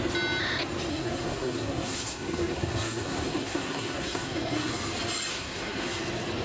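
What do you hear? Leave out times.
Double-stack intermodal well cars rolling past close by.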